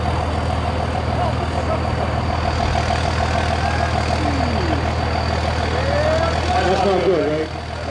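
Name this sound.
bus engine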